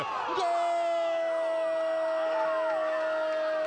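Football commentator's drawn-out goal cry, one vowel held on a single steady pitch from about half a second in, over a stadium crowd cheering.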